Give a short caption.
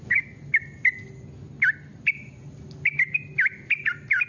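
Yellow-vented bulbul (trucukan) singing long, continuous runs of rapid chattering notes, broken by a few short pauses.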